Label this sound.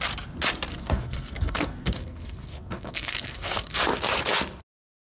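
paper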